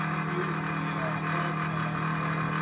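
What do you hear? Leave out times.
Milling spindle motor of a small home-built CNC lathe starting up and running steadily, its rotary cutter working into a steel collet nut.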